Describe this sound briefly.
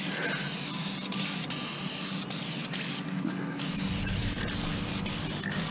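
Aerosol clear-coat spray can hissing steadily as a dust coat is sprayed onto an alloy wheel, with a few short breaks in the spray.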